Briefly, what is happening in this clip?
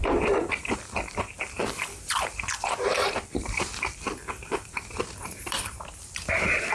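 A person chewing a mouthful of food close to the microphone: a dense, irregular run of short chewing clicks with a few brief pauses.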